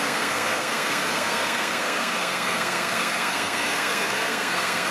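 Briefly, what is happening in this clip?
Off-road 4x4 engines revving hard, the pitch rising and falling again and again, as the vehicles churn through thick clay mud with the wheels spinning for grip.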